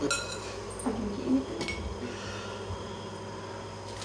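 Two light ringing clinks of a spoon against a ceramic bowl, the first about a third of a second in and a smaller one just under two seconds in, then low steady hiss with a faint click near the end.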